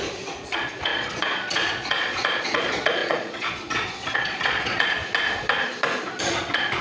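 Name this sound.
hammer and chisel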